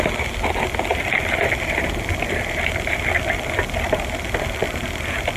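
Cardboard puppet pieces handled on a table: faint rustling with scattered light clicks as a metal brad is pushed through and fastened.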